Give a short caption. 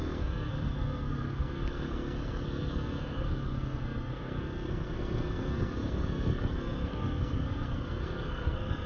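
KTM 350 EXC-F single-cylinder four-stroke dirt bike engine running as the bike rides along, its pitch rising and falling with the throttle.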